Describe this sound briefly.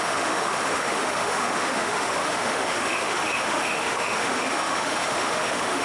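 Shallow stream water running and trickling steadily over rocks.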